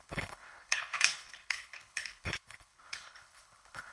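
A handful of light, scattered clicks and taps of hard plastic and metal parts as a Wabco air suspension compressor is handled during reassembly.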